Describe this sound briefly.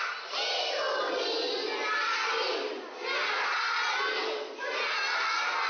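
A large group of young children shouting and chanting loudly together, in short phrases with brief pauses between them.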